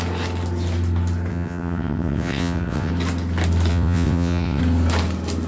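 A woven plastic sack being opened at its tied neck with scissors: a few sharp snips and rustles over a steady low hum.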